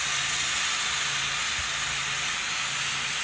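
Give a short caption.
Steady hiss of heavy rain falling on paving and surfaces.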